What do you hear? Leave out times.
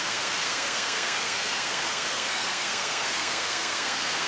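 Korean launch vehicle (Nuri) third-stage 7-tonne-class kerosene and liquid-oxygen rocket engine firing steadily on a test stand, mid-burn in a long-duration hot-fire test: a constant, even rushing noise, hissy rather than deep, that holds the same level throughout.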